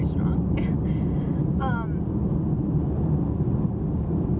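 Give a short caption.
Steady road and engine noise inside a moving Mercedes-Benz car's cabin, with a voice coming and going over it.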